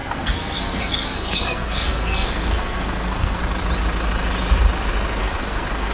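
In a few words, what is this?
water pump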